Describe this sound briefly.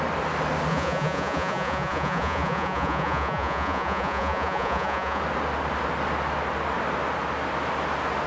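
Steady roar of road traffic.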